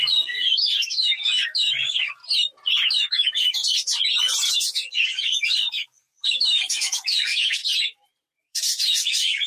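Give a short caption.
A flock of budgerigars chattering and warbling.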